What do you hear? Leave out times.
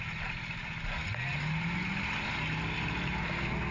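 A 1994 Mercury Grand Marquis's 4.6-litre V8 revving repeatedly in rising surges.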